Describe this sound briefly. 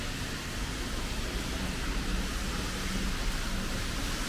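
Steady street ambience.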